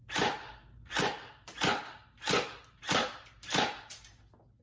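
Electric AK-47 airsoft rifle (GameFace Battlemaster AEG) firing on semi-auto: six single shots in a steady, evenly spaced series, about one every two-thirds of a second.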